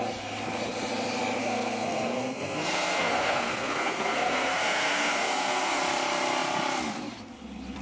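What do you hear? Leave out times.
Engines of modified off-road 4x4s working through mud ruts, revving up and down and holding steady throttle in turns, with abrupt changes where clips are cut together.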